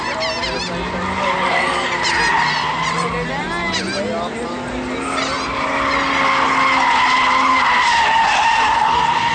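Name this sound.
drift car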